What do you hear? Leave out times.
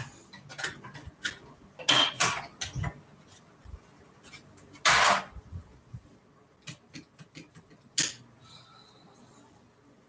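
Irregular clicks, knocks and clatter of a Singer sewing machine being tilted and worked on by hand, metal parts rattling and bumping on the table.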